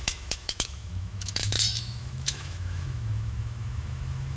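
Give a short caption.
Small sharp clicks and light rattles of wiring connectors being handled and plugged together.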